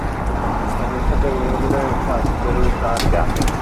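Steady low rumble of wind on an open-air action-camera microphone aboard a small boat, with faint voices and a few sharp clicks about three seconds in as a fishing line is reeled and handled.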